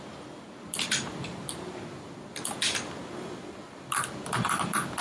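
Clicks of a computer mouse and keyboard: a few scattered clicks, then a quick run of them over the last second and a half.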